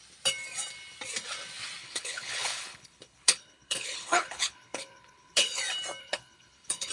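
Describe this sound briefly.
Flat metal spatula stirring chopped pineapple in a metal kadai, scraping and clinking against the pan.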